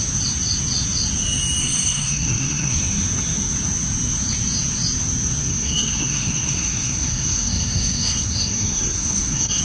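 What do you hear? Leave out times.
Steady high-pitched insect drone of tropical forest ambience.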